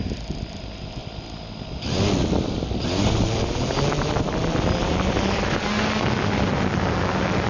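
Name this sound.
drone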